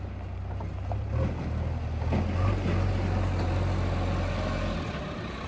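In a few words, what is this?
tractor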